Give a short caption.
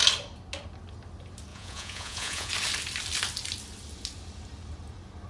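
Coca-Cola and Mentos geyser erupting.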